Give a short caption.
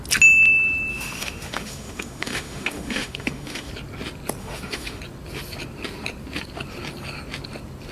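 Close-up mouth sounds of a person biting and chewing a KFC Zinger burger with curry sauce: irregular soft crunches and wet chewing clicks.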